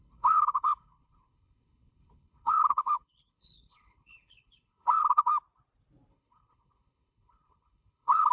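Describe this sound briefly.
Zebra dove (perkutut) singing.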